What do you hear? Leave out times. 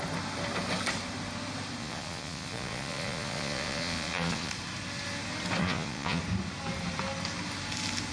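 Volvo 210 tracked excavator's diesel engine running steadily as the machine pushes into a large tree, with wood and branches cracking and snapping at irregular moments throughout.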